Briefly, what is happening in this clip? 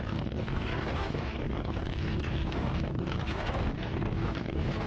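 Wind buffeting the microphone over the steady drone of a Harley-Davidson V-Rod's liquid-cooled V-twin engine running at an even cruising speed.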